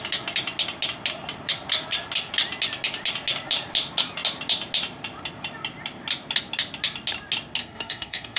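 Hand hammer striking a steel chisel held against a stone block, chipping stone away in quick, even blows of about five a second. The blows go lighter for a moment a little past the middle, then pick up again.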